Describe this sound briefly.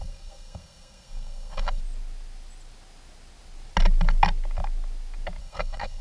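Irregular sharp taps and knocks with low thuds on the feeder.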